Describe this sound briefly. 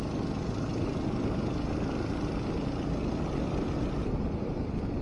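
Royal Enfield Hunter 350's single-cylinder engine running under way, mixed with loud wind rush.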